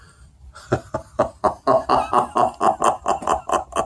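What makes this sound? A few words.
laughter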